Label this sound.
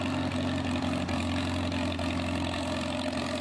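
tractor engine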